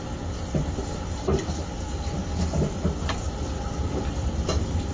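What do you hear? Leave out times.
Eating sounds: faint chewing and mouth clicks.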